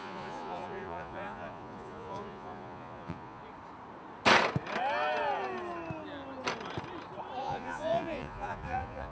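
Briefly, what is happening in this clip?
Footballs being kicked on a training pitch.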